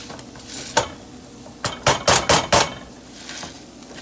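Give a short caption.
Metal slotted spatula mashing cooked beans in a skillet, pressing and striking against the pan.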